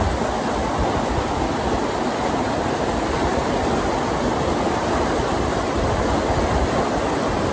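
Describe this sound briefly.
Fast, shallow mountain stream rushing over rocks in a steady, unbroken wash of water noise.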